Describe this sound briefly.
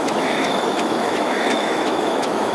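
Evening outdoor ambience: a steady low rush of background noise.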